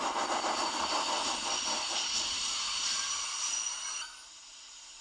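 Loud rushing, hissing noise with a rough fast texture, dropping about four seconds in to a quieter steady hum.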